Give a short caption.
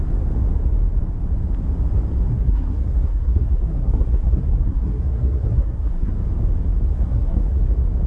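Steady low rumble of a car driving slowly, heard from inside the cabin: engine and road noise with no distinct events.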